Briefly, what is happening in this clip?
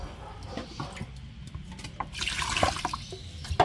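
Tap water running and splashing while fish steaks are rinsed by hand in a plastic basin in a steel sink, with small knocks of the fish against the basin.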